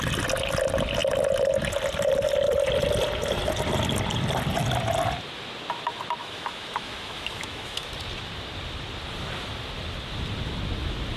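Water poured into a small glass tank holding a flashlight, the pitch of the pour rising as the tank fills. The pour stops about five seconds in, followed by a few small splashes of water in the tank.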